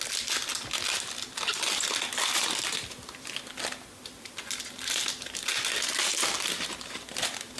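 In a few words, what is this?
card pack wrapper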